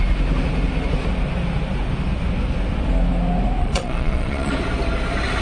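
Coil-winding machine humming steadily with a low drone, and a single sharp click about three and a half seconds in.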